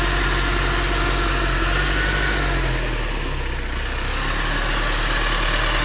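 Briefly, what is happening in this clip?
LKT 81 Turbo forestry skidder's turbo diesel engine running steadily.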